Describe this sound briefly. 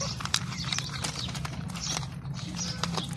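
Several rabbits chewing carrot pieces: a fast, irregular run of crisp crunching clicks, over a steady low hum.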